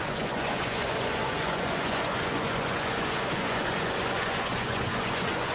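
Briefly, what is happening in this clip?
Off-road SUV engine running.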